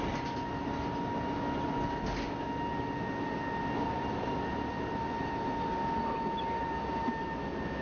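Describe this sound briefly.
Cabin noise of a 1994 TMC RTS transit bus underway at a steady speed: the Detroit Diesel Series 50 engine's low drone and road noise, with a steady high-pitched whine over it and a few light rattles.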